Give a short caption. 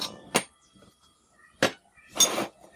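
Steel pieces handled on a workbench: a metal channel and a square steel tube set down and moved, giving scattered clinks and knocks.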